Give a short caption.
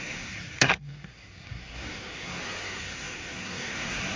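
ATV engine running under throttle while riding over snow.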